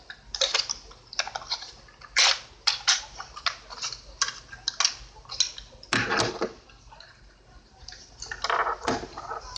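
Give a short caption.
Handling noise from a small plastic folding pocket drone: clicks and knocks as its arms are folded and it is turned in the hands and slipped into a mesh pouch.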